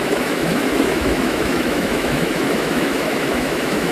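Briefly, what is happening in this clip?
A river flowing: a steady, unbroken rush of water.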